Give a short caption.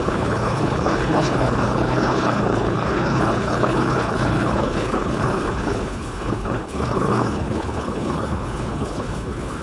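Bajaj Pulsar RS 200's single-cylinder engine running at low revs as the motorcycle climbs slowly up a rough dirt track.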